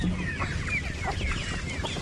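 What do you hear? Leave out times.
A flock of chickens, hens and roosters, clucking and chirping continuously as they feed.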